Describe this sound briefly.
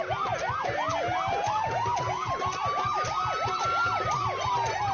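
Two convoy vehicle sirens sounding together.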